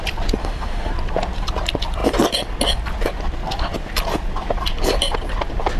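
Close-miked eating sounds: wet slurping and chewing of enoki mushrooms in a spicy red sauce, with many small irregular smacks and clicks.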